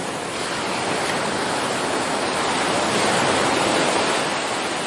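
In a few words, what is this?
ocean waves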